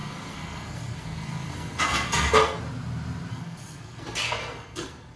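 Kitchen clatter: dishes and cupboard doors knocked about in a handful of separate clanks and bumps, over a steady low hum.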